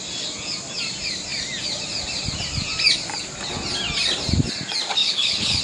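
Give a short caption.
A flock of birds chirping continuously in a dense chatter of short, high, rapid notes.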